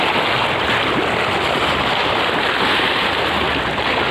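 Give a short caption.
Steady rushing noise of wind and choppy sea water, with no distinct splashes or knocks standing out.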